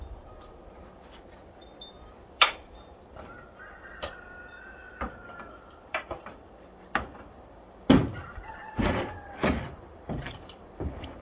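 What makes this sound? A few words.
footsteps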